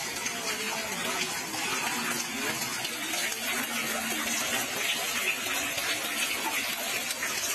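Water pouring from bamboo pipes and splashing into a bamboo wishing well, a steady, even splashing.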